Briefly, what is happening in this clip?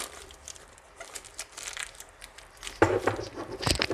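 A plastic bag crinkling and rustling as it is handled and pulled out of a glass jar.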